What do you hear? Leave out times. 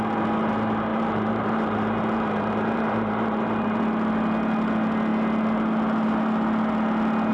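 Road reclaimer / soil stabilizer's diesel engine running steadily under load while its rotor grinds and mixes the roadbed soil: a loud continuous drone with a rhythmic low throb.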